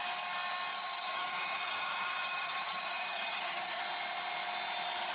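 Handheld vacuum cleaner running steadily: an airy rushing hiss with a constant motor whine, rising slightly just after the start.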